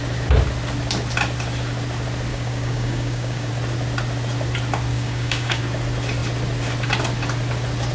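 Light scattered clicks and taps of hands handling a scrapbook album page while pressing a small gold star sticker onto a photo clip, with one louder knock under half a second in, over a steady low hum.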